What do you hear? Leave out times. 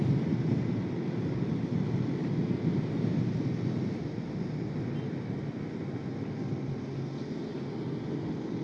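Steady engine and road noise from a motorcycle being ridden at a constant pace on a smooth road.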